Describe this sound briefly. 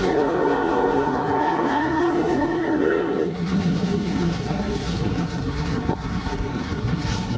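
Multi-chime diesel train horn on a snowplow train.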